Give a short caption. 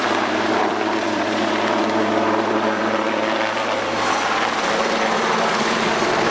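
Super Puma twin-turbine helicopter flying low overhead: a loud, steady mix of rotor and turbine noise.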